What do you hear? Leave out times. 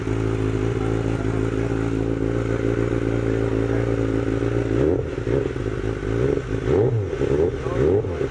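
A race superbike's engine is running on the stand for a scrutineering exhaust noise test. It idles.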